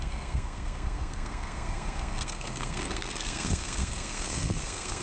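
Mamod double-acting twin-cylinder oscillating marine steam engine starting by itself on steam and running, a hiss of steam rising about two seconds in, over a steady low rumble.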